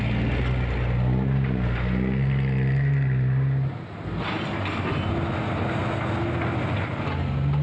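Diesel dump truck engine running as the truck drives past, its pitch rising and falling with the throttle. The sound dips briefly about three and a half seconds in, then the engine runs on with a rougher note and a few clicks near the end.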